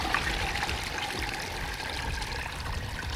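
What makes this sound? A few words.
pouring water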